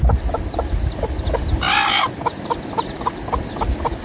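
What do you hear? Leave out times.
Chickens clucking.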